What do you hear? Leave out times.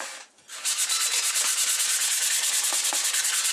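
Mirka P240 sanding sponge rubbed briskly back and forth over a thin wooden puzzle panel, sanding off pencil marks. It comes in four runs of rapid strokes with short pauses between them.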